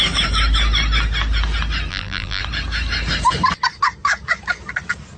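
A high-pitched cackling laugh, about six pulses a second, that breaks about two-thirds of the way in into shorter separate cackles.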